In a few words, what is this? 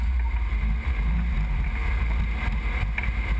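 SUV engine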